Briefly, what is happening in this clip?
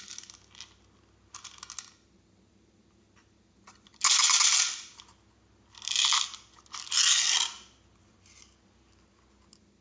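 Slime squeezed out of a plastic tub and pressed and kneaded by hand in a plastic bowl.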